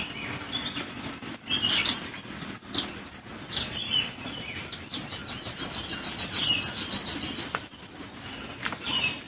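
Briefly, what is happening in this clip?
Forest birds chirping in short, scattered calls over a steady high-pitched insect drone.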